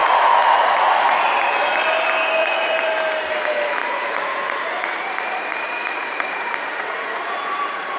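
Audience applauding, loudest at first and slowly dying away.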